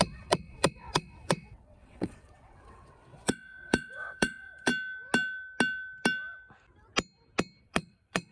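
Steel claw hammer striking ringing rocks, the diabase boulders that ring like metal when hit. There are five quick taps, a single tap, then seven strikes about two a second on one rock that sings with a clear sustained ring, then four more taps on another rock.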